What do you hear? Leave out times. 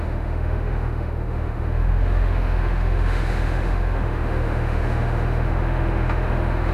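Subaru Outback 3.0R's EZ30 flat-six idling steadily through its stock exhaust, a low, even rumble from the tailpipe.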